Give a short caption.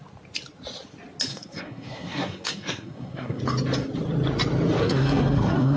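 Close-up chewing and mouth sounds of a person eating roti with chana dal, with sharp clicks of a metal spoon against a glass bowl and plate.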